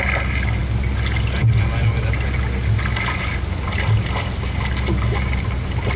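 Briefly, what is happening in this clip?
Fishing tackle handled on a boat deck over a steady low hum. There are a few sharp clicks and knocks.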